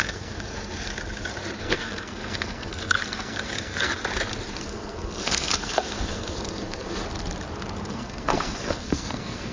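Wind rushing on the microphone, with scattered scrapes and crunches of boots on rough rock and rustling of plastic bags being handled.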